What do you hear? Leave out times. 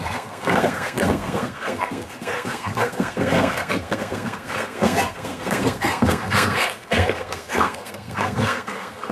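A Rottweiler panting hard while it plays, with frequent short knocks and scuffs of paws and toys on the floor.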